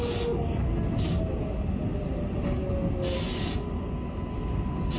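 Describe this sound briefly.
R188 subway car heard from inside its cab at a station: a steady rumble of wheels on rail.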